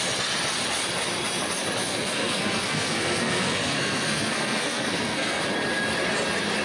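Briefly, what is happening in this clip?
Mixed freight train of boxcars, tank cars and covered hoppers rolling past close by: the steady noise of steel wheels running on the rails.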